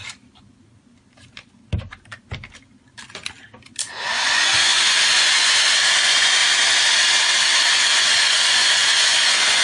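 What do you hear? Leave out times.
Handheld heat gun blowing hot air onto a phone's glass back to soften the adhesive.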